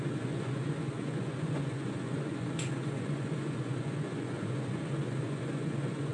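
Steady low mechanical hum, with a metal ladle clinking twice against a stainless steel soup pot while stirring, just after the start and about two and a half seconds in.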